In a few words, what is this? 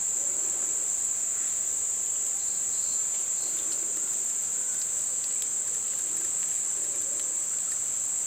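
insects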